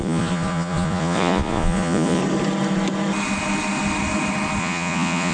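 Camera drone's propellers whining steadily in a hover, a stack of even tones with a higher tone joining about three seconds in.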